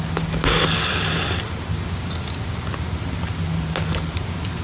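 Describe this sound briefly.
Embroidery floss pulled through fabric stretched in a hoop.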